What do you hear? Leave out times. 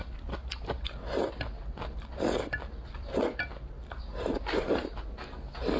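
Close-miked mouth sounds of a person eating noodles in a thick sauce.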